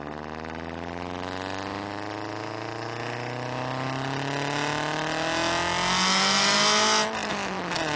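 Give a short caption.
Turbocharged Subaru STI flat-four heard at the tip of its titanium Tomei Expreme Ti catback exhaust under full throttle.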